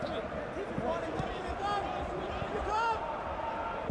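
On-pitch sound of a football match played in an empty stadium: players shouting and calling to one another, the loudest call about three seconds in, with a few dull thuds of the ball being kicked.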